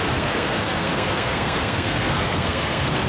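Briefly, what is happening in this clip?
Steady background hiss in a small room, even and unchanging, with no distinct sounds standing out.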